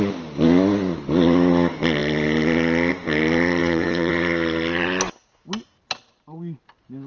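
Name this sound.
dirt bike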